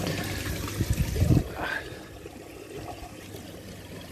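Pond overflow water trickling steadily into a small sump tub. A brief low rumble about a second in is louder than the water.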